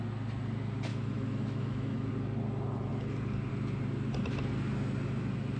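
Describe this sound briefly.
Steady low mechanical hum of running machine-shop equipment, with a few light clicks.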